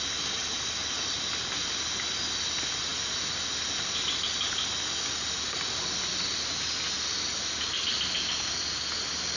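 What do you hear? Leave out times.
Night rainforest insect chorus: a steady high-pitched buzzing.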